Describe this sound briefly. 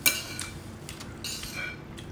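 Metal chopsticks clicking and scraping against a ceramic bowl of black bean noodles in scattered taps.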